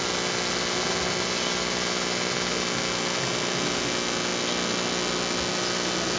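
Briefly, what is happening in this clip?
Steady electrical mains hum with a stack of buzzing overtones over an even hiss, unchanging throughout.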